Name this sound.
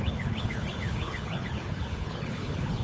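bird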